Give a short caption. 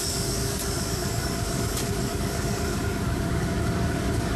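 Class 749 diesel-electric locomotive's engine running steadily as it pulls away, heard inside the cab.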